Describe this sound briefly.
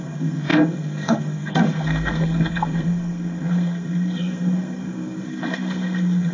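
Steady low hum of a boat motor.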